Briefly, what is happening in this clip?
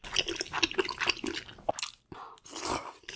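Close-miked chewing of food.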